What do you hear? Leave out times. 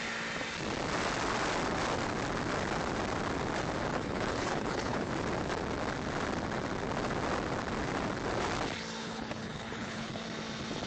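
Heavy wind rushing over a phone microphone on a motorcycle at highway speed, near 90 mph, over the 2006 Suzuki GS500F's engine.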